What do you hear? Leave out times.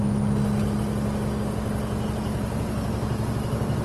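A Peterbilt 389's Caterpillar 6NZ inline-six diesel runs steadily at highway cruise with an empty trailer, heard inside the cab over road noise.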